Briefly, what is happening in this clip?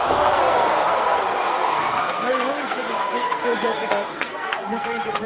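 Spectators cheering and shouting around a grappling match.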